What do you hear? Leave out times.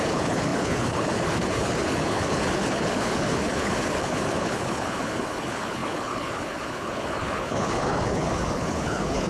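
Ocean surf breaking and washing up a sandy beach, a steady rushing that swells and eases with each wave, with wind buffeting the microphone.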